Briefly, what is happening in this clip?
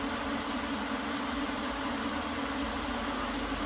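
Steady, unchanging hum of a large swarm of light-show drones hovering in formation, over an even hiss.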